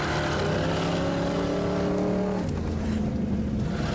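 Engine of a supercharged off-road rig revving hard while driving over sand, heard from inside the cab; the pitch drops about two-thirds of the way through and then climbs again.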